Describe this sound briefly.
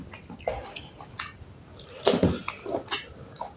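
Two people eating rice and chicken curry by hand close to the microphone: wet chewing and mouth smacks in many short, irregular clicks.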